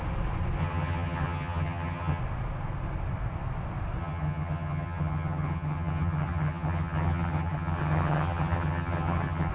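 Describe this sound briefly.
Car driving through a road tunnel, heard from inside the cabin.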